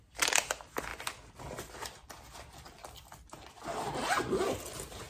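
Gift items being handled: a run of dry rasping and rustling, with one burst about half a second in and a busier stretch around four seconds in.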